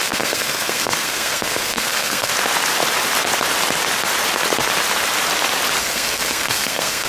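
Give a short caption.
Steady rain hissing.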